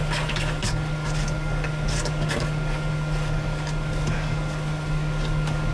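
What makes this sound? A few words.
socket nut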